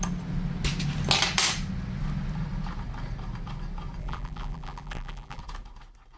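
Metal clinks and clicks of an Allen key and the blade arbor bolt as the bolt is loosened and turned off a miter saw's spindle: a few sharp clinks in the first two seconds, then lighter ticks. A low hum runs underneath and fades about five seconds in.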